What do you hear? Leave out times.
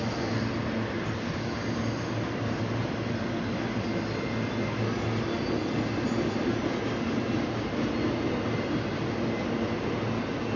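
Freight train of intermodal spine cars loaded with trailers rolling steadily past, steel wheels rumbling on the rails.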